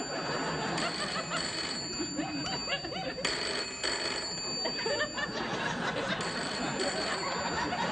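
Telephone ringing in repeated bursts, about four rings with short gaps between them, over laughter.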